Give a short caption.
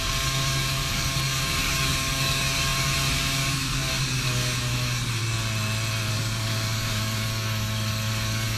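80cc two-stroke racing kart engine running at high revs, heard from on board the kart.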